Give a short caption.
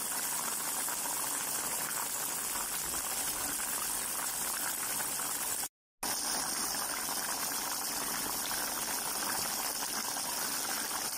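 Coconut milk with string beans boiling in a pot.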